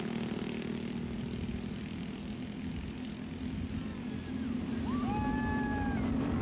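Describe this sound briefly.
A pack of cage karts' small single-cylinder engines buzzing around a dirt oval.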